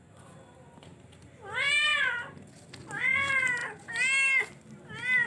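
A cat meowing four times in quick succession, each call rising then falling in pitch, the last one short.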